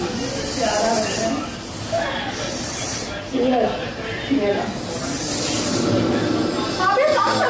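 Soft hissing swishes of a sheer dupatta being swung and rustled, in three or four separate bursts, with faint voices talking in the room.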